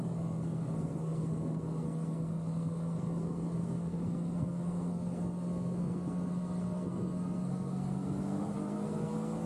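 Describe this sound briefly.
Motorcycle engine running steadily while riding at road speed, with a rushing noise underneath.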